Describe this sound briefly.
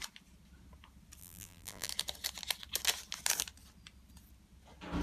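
A foil trading-card booster pack crinkling and being torn open by hand, with the cards clicking and sliding against each other.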